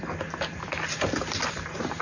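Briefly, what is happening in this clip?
Kittens and a cat wrestling and scrambling around a play slide on carpet: irregular soft patter of paws with light scuffs and knocks against the toy.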